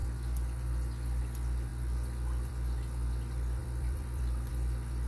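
A steady low mechanical hum that swells and fades about twice a second, with faint light ticks of a lock pick working the pins of an Abus 83AL50 padlock under light tension.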